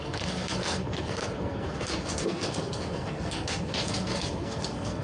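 A few light, irregular clicks and taps of handling, over a faint steady room tone.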